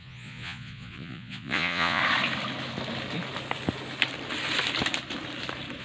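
Shallow water sloshing and splashing in a ditch, with sharp crackles from dry palm fronds, starting about one and a half seconds in.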